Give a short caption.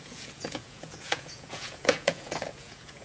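Duck eggs being washed by hand in a plastic basin of water.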